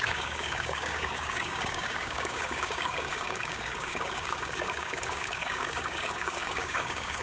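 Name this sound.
spring water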